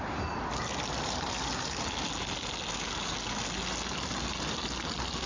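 Hot crab-boil water being poured out of the pot, a steady gushing splash that starts about a second in.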